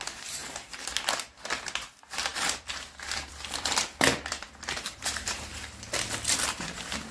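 Brown paper mailer being torn open and crumpled by hand: irregular rustling and crinkling of paper. A low steady hum comes in about two seconds in.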